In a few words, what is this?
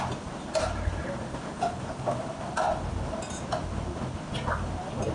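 utensils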